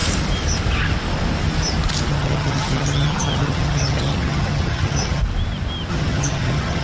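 A bird calling repeatedly: short paired chirps that rise and fall, about every two and a half seconds, with brief higher notes in between, over a steady low rumble.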